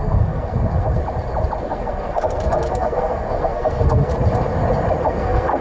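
LMS Royal Scot Class no. 46115 Scots Guardsman, a three-cylinder 4-6-0 steam locomotive, approaching with its train under steam. The sound of the engine and train grows louder as it nears, with sharp clicks coming in from about two seconds in.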